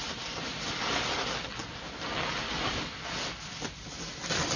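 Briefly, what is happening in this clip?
Bubble wrap and plastic packing rustling and crinkling as it is handled and pulled about in a cardboard box.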